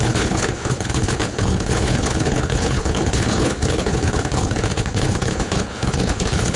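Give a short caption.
A Kerala vedikkettu fireworks barrage: firecrackers and aerial shells exploding in a dense, unbroken roll of bangs over a deep rumble.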